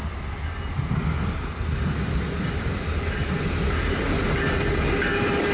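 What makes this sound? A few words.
train horn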